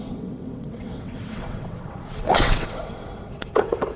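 A golf driver swung at a teed ball: a brief swish rising into one sharp crack of clubface on ball about two and a half seconds in, followed by two faint ticks about a second later.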